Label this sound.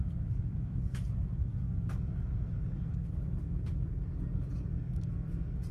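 ship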